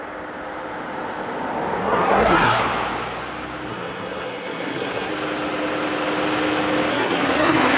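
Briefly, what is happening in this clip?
Traffic passing on a road.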